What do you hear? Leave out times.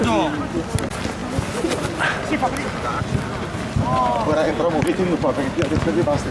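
Football players shouting to each other across an outdoor pitch, with the sharp thud of a football being kicked several times.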